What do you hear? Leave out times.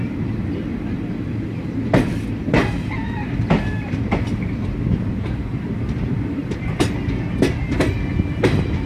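Passenger train coach running along the track with a steady rumble.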